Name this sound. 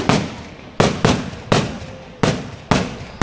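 fireworks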